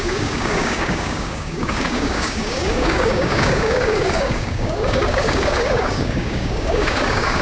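Mountain bike descending fast on a rough dirt trail: wind buffeting the action camera's microphone over tyres rolling and rattling across the loose dirt and stones.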